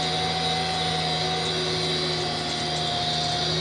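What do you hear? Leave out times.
Tractor engine running steadily while driving a grass tedder across the field, a constant drone with a steady whine over it.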